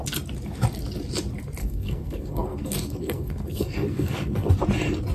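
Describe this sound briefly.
A person chewing a mouthful of sub sandwich on a soft roll, close to the microphone: many small wet mouth clicks.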